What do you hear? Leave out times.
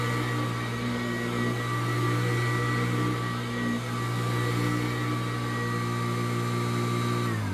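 Kirby Classic III upright vacuum cleaner switched on, its motor spinning up to a steady high-pitched whine.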